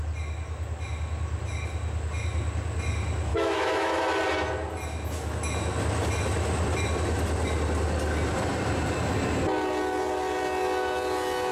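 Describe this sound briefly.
Diesel locomotive air horn sounding long, long, short, long over the low rumble of the engine: the standard grade-crossing warning. The train's running noise grows as it draws near.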